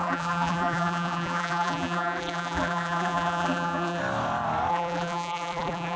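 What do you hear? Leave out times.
Two racing sidecar outfits' engines running hard, revving up and down through the bends.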